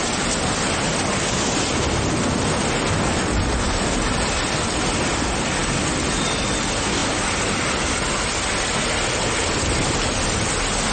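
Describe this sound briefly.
Heavy, steady rain with low rolling thunder that swells and fades a few times.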